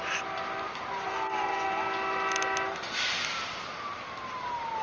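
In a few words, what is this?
siren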